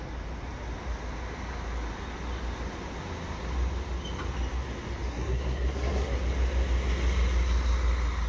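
Busscar intercity coach driving slowly past at close range, its diesel engine's low rumble growing louder as it comes by and loudest near the end.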